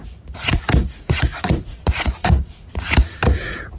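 Pokémon trading cards being flipped through in the hand, each card sliding off the stack with a quick swish and a crisp snap, repeated several times.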